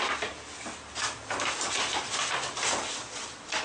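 Paper bags rustling and crinkling as they are handled and draped over the feet, with the cans of tuna inside knocking; a sharp click near the end.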